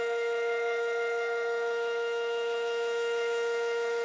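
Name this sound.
siren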